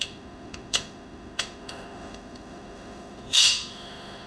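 Light clicks of a +5 magazine extension being slid onto a Hellcat Pro pistol magazine, then one sharp snap with a brief metallic ring as it goes on, and a last small click near the end.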